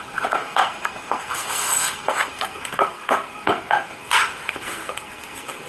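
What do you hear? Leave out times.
Plastic clicks and taps with some soft rustling as the body shell of a Hornby Class 153 OO gauge model railcar is fitted back onto its chassis and clipped together.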